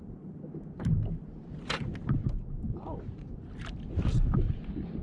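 Water slapping and splashing against a plastic fishing kayak's hull, with a few short knocks on the boat, loudest about two seconds in and again near the end.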